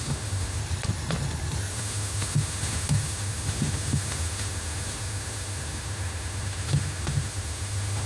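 Large pot of oxtail broth coming to the boil on a gas stove: a steady low rumble with a faint hiss, broken by a few sharp clicks and knocks of kitchen things being handled.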